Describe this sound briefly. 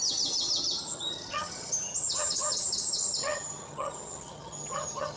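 Birds calling outdoors, with scattered chirps and two bursts of rapid, high-pitched trills.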